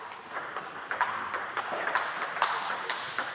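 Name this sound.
table tennis ball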